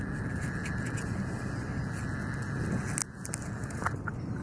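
Crackling, rustling handling noise of fur and grass brushing against a camera's microphone held against a cat, with many small crackles and a sharp click a little under three seconds in.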